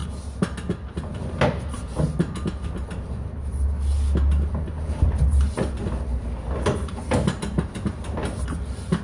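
Sewer inspection camera's push cable being fed along a cast iron drain line: irregular clicks and knocks over a low hum that swells for a second or so about three and a half seconds in.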